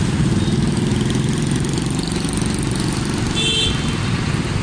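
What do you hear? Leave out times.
Dense motorbike and car traffic circling a roundabout: a steady rumble of engines and tyres.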